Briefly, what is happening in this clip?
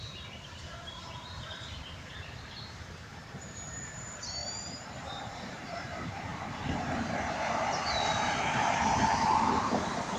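Birds chirping in short high calls over a low rumble.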